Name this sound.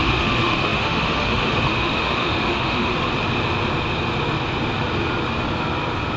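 tool grinder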